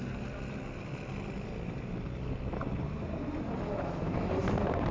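Cadillac engine and road noise heard inside the car's cabin while driving, a steady low rumble that grows louder near the end.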